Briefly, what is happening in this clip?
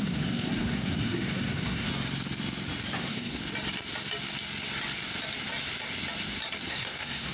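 Chopped tomato, onion and green chilli sizzling in oil on a large flat griddle (tawa), with a spatula scraping and clicking against the griddle now and then.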